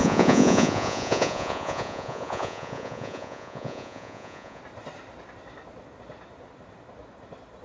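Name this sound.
train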